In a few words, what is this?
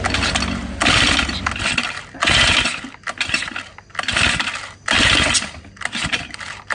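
recoil starter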